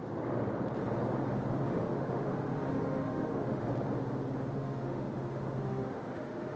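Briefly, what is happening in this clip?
Lockheed Super Constellation's four radial piston engines droning steadily on the landing approach, gear and flaps down.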